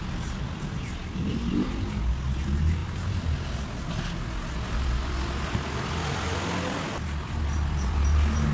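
Low steady rumble of a motor vehicle engine running, its pitch rising briefly in the middle.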